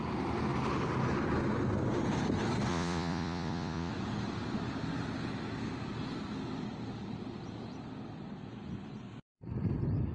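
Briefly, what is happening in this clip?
Heavy trucks driving past on a highway, engine hum and tyre noise swelling and fading as each goes by.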